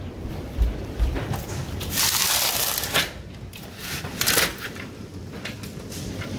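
Hail clattering on the house and windows: a noisy patter with scattered irregular knocks, and a louder rush of noise lasting under a second about two seconds in.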